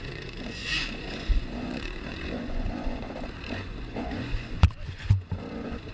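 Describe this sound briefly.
KTM 250 XC-W two-stroke dirt bike engine revving up and down over a wooded trail, with other dirt bikes running close ahead. A few sharp knocks are heard.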